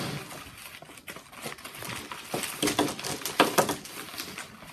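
Brown paper bag rustling and crinkling as hands open it and reach inside, in irregular crackles that are loudest a little past halfway.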